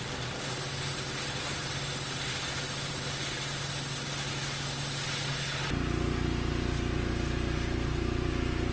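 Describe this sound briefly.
Pressure washer engine running steadily over a constant high hiss.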